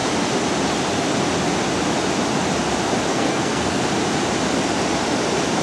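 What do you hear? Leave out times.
A waterfall's water cascading over rocks and boulders: a steady, loud rush of falling water that never changes.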